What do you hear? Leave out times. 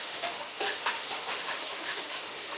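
Steady rain falling as an even hiss.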